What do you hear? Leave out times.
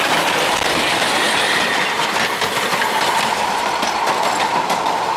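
Narrow-gauge steam locomotive's whistle blown in two long, steady blasts.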